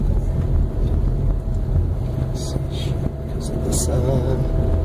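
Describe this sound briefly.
Car driving slowly up a steep, narrow road, heard from inside the cabin: a steady low engine and tyre rumble.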